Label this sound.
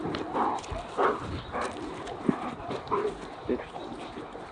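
dog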